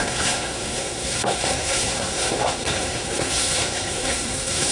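Scattered light clicks and knocks of kitchen utensils and dishes being handled during food preparation, with one sharper click a little under one and a half seconds in and a few softer ones about two and a half seconds in, over a faint steady hum.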